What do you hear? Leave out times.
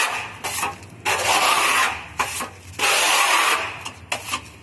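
Metal putty knife spreading white putty over a rough cement-plastered wall.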